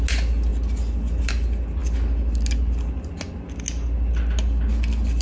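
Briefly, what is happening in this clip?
Plastic Megatron transforming action figure being handled and reconfigured: scattered sharp clicks and snaps of its joints and parts, with rubbing and scraping of plastic in between. A steady low hum runs underneath, dropping out briefly a few times.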